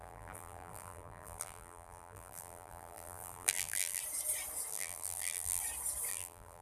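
Hot cooking oil sizzling in a wok as a metal spatula clinks against it and stirs, starting with a sharp clink a little past halfway and stopping abruptly near the end.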